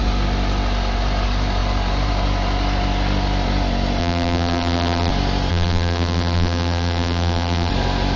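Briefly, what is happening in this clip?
2020 Suzuki GSX-S750's inline-four engine idling steadily.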